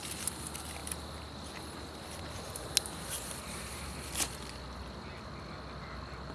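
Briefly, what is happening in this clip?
A faint, steady, high-pitched insect trill. Over it come scattered rustles and sharp clicks as the paper-bagged flowering stalks are handled.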